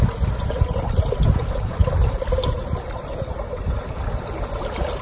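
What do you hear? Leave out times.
Fast stream water rushing around a terracotta jug held in the current to fill.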